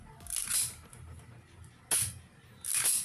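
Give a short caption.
Airsoft pistol shots: about seven sharp, high-pitched cracks, irregularly spaced, two of them in quick pairs, each setting off a shot timer's microphone.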